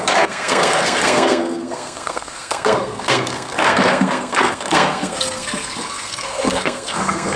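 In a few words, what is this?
liquid pouring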